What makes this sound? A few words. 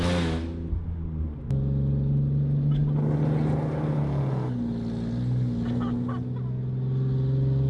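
car engine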